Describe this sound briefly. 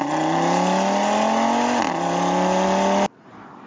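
Audi RS3 sedan's turbocharged 2.5-litre five-cylinder engine heard at the exhaust tailpipes, accelerating hard.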